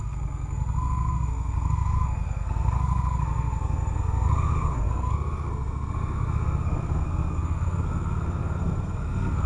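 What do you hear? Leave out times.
Motorcycle engine running under way, picked up by a camera mounted on the bike, its note wavering a little.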